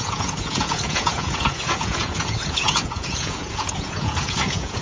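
Squid-jigging machine hauling line over its rotating rollers, with irregular clicks and knocks as squid come off the jigs and drop into the boat, and water splashing off the line.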